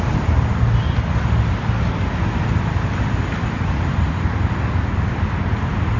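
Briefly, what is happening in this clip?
Steady road traffic noise from cars on a multi-lane road, a constant low rumble with no single event standing out.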